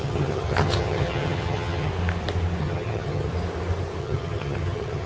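A steady low hum, with a few faint clicks about half a second in and again near the middle.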